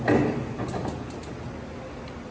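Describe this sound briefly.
Engine lathe headstock gear levers being shifted by hand with a few clunks and clicks while the spindle stands still.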